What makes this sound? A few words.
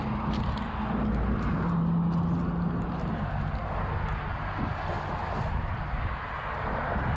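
traffic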